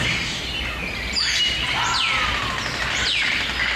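Birds calling: a series of quick whistled chirps, most of them sliding down in pitch, about one a second over a steady low background hum.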